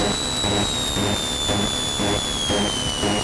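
Cessna 172 cabin sound on short final, heard through the intercom feed: a low engine and propeller drone pulsing about twice a second. Over it runs a high steady whine that starts to slide slowly down in pitch about half a second in, as engine power comes back for the landing.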